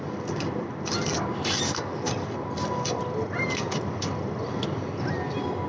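A series of short clicks and rustles from gear being handled, the loudest a little over one and a half seconds in, over steady outdoor background noise.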